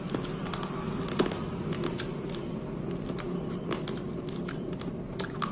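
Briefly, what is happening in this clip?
Crunching of uncooked brown rice grains being chewed.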